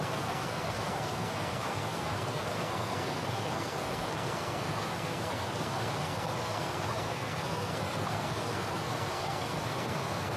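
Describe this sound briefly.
Mountain river rushing steadily over rocks and rapids.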